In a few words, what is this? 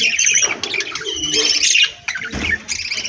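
budgerigar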